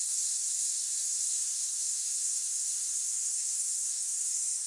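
Chopped tomatoes, capsicum and onion frying in hot mustard oil in a kadhai, giving a steady high-pitched sizzling hiss.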